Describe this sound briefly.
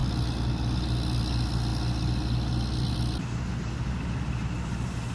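Massey Ferguson 86 combine harvester working in barley: its engine and threshing machinery run with a steady drone and a higher whine, growing slightly quieter as it moves away.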